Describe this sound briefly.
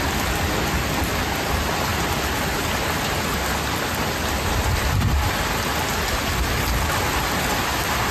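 Steady rain falling on trees, lawn and patio, an even hiss, with low rumbles that swell and fade now and then.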